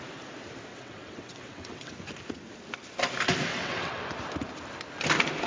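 Show-jumping rails knocked off fences twice, clattering down onto the arena floor about 3.5 and 5.5 seconds in, each time followed by a brief swell of crowd reaction.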